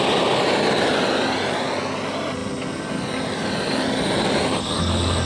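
Handheld gas torch burning with a steady rushing hiss. A low hum joins about four and a half seconds in.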